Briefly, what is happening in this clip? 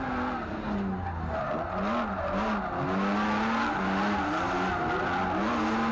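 Drift car's engine heard from inside the cabin, revving hard and rising and falling with the throttle as the car slides, with tyres screeching. Short sharp cracks come in clusters at times.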